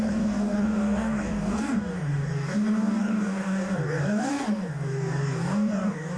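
Brushless motors and propellers of a 5-inch FPV racing quadcopter, recorded on board: a steady buzzing whine that swoops up in pitch and back down about three times as the throttle is blipped.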